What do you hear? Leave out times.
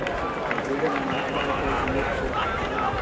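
Indistinct voices of several people talking and calling out at once, over a low rumble, with no clear words.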